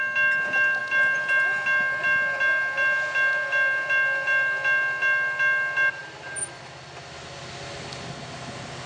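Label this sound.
freight train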